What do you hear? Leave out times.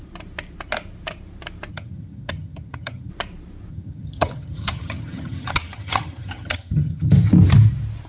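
Many sharp clicks and clacks of a tool and its parts being handled, with a couple of low thumps.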